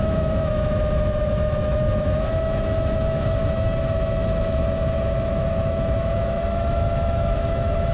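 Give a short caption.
FPV quadcopter's motors and propellers whining at a steady pitch in cruise, with wind rushing over the onboard microphone.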